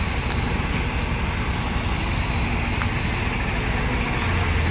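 Heavy truck's diesel engine running with a steady low drone, growing louder about four and a half seconds in.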